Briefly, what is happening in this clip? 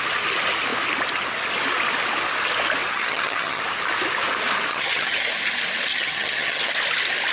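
Shallow river flowing, a steady rush and trickle of water.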